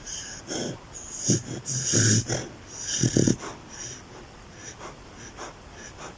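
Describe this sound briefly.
Beagle puppy's faint, wheezy breathing and snorts as he sleeps and dreams.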